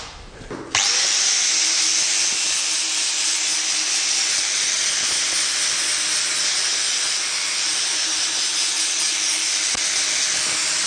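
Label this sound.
angle grinder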